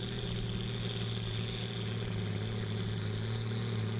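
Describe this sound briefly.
Ford TW-25 pulling tractor's diesel engine running flat out under load during a pull: a steady deep drone with a steady high whine on top.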